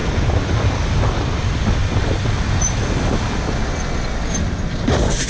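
Motorcycle riding noise picked up by a bike-mounted camera: wind rushing over the microphone, heaviest in the low end. It starts abruptly a moment in, and a short louder gust comes near the end.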